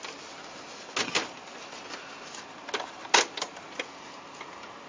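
Plastic parts of an IBM ProPrinter III dot-matrix printer knocking and clicking as they are lifted and pulled off by hand: a pair of knocks about a second in, and a sharper cluster around three and a half seconds.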